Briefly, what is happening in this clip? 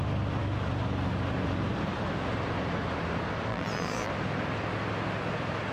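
A motor vehicle's engine running close by.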